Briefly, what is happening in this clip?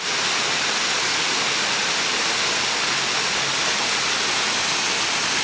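Many jets of an ornamental fountain falling into its basin: a steady, unbroken rush and splash of water.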